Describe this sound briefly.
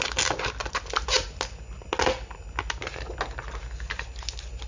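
Clear plastic protective film being peeled off a new phone.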